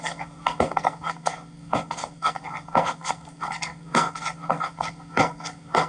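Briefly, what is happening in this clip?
Fingernails and fingers picking and scratching at a small cardboard product box, trying to open it by hand.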